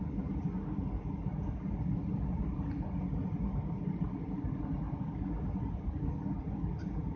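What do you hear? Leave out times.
Jet airliner cabin noise on approach: the steady, deep rumble of the engines and airflow heard from a window seat.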